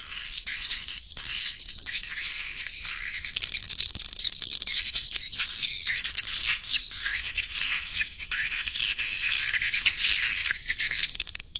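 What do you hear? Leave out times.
Swiftlet caller recording: a dense, unbroken chorus of high-pitched swiftlet chirps and twitters. It is the lure sound played to draw swiftlets into a nesting house.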